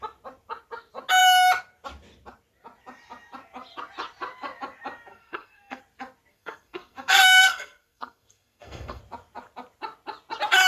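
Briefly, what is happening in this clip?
Chicken clucking in a quick, steady run of short clucks.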